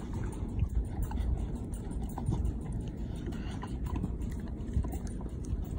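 Bulldog licking and smacking peanut butter off a fingertip: quiet, irregular lip-smacking clicks.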